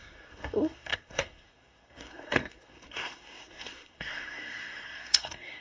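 Paper and cardboard handling as a paper-wrapped, twine-tied book is drawn out of a cardboard shipping box: scattered sharp rustles and taps, then a steady rustle for about two seconds near the end.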